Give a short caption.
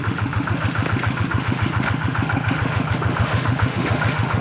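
Kubota EA6 single-cylinder diesel engine running steadily.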